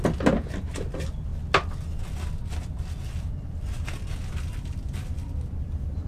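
A small knotted plastic bag being handled and untied: a few crinkles and clicks in the first two seconds, the sharpest just before two seconds in, then only a low steady hum.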